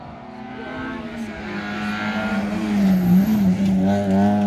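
Rally car engine running hard as the car approaches at speed and passes close by, growing louder to a peak about three and a half seconds in, its engine note dipping and rising briefly around then.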